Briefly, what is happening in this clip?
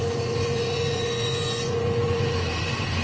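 Woodworking jointer running as a board is fed across its cutterhead.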